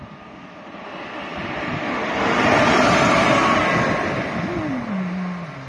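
EF210 electric locomotive running light (no wagons) past on the rails. It grows louder to a peak about three seconds in and then fades, with a tone that drops in pitch near the end as it moves away.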